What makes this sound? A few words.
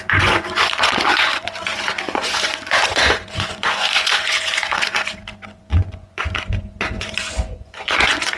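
plastic bag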